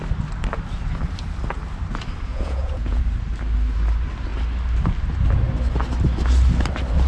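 Footsteps on wet cobblestones, about two steps a second, each a short sharp tap, over a steady low rumble.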